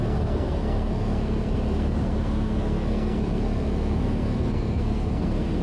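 Cessna 182's piston engine and propeller running steadily in flight, heard from inside the cabin as an even, low drone with a constant hum.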